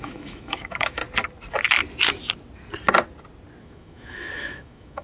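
A hand screwdriver turning a screw out of the plastic housing of a Cleartrak/Workhorse upright vacuum: a run of small, irregular clicks and ticks, with a brief faint rasp about four and a half seconds in.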